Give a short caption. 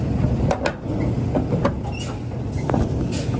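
Semi truck's diesel engine idling steadily, with scattered knocks and clicks over it.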